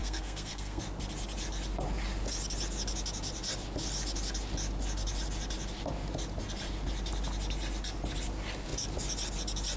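Felt-tip permanent marker scratching across paper as words are written, in short runs of strokes. There are a couple of sharp taps, about one and a half and five and a half seconds in.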